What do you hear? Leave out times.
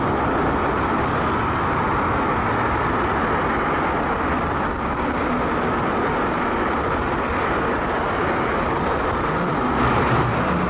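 Rubber-tyred metro trains running: a loud, steady rumble of tyres and running gear.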